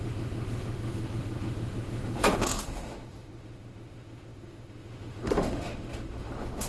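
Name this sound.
engine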